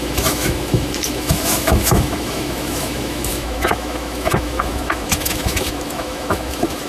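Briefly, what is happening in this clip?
Chef's knife slicing an onion into strips on a wooden cutting board: irregular knocks of the blade against the board, some louder than others, over a faint steady hum.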